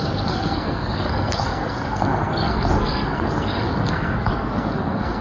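Small birds calling: short, high, downward-sliding chirps repeated two or three times a second over a steady background hiss, with one sharp click about a second in.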